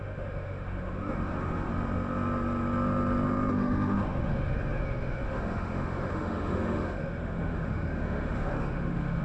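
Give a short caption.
Onboard sound of a bucket go-kart's FXR150 motorcycle engine at racing speed. It revs up with rising pitch along the straights and drops off sharply for the corners, several times over.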